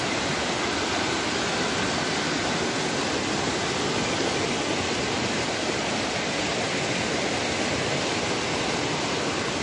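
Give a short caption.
Flood-swollen muddy stream rushing fast over rocks.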